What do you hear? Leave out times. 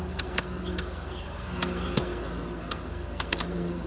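Sheaves of harvested rice beaten by hand to thresh out the grain: irregular sharp strikes, sometimes two or three close together, over a faint low hum that comes and goes.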